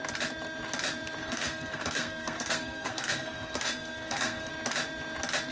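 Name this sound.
turn counter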